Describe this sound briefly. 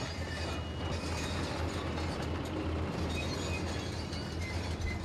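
A hydraulic excavator's diesel engine runs steadily while its demolition crusher jaws bite into reinforced concrete beams, grinding and cracking the concrete.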